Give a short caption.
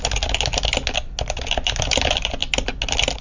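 Computer keyboard typing.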